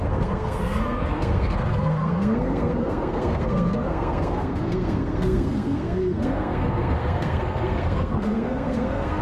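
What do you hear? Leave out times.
A 1JZ-swapped 700 hp Mazda RX-7 drift car heard from inside the cabin, its engine revving up and falling back again and again as the throttle is worked through a drift. Tyres squeal and skid underneath.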